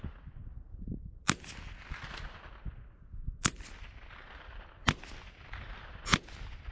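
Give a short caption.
A rifle fired repeatedly by one shooter.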